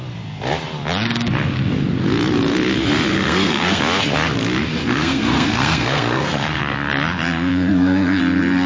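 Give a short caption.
Four-stroke motocross race bikes running hard on the track, their engines revving up and backing off again and again.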